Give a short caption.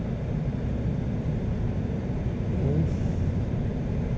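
Steady low engine and road rumble of a car driving slowly, heard from inside the cabin, with a few faint ticks.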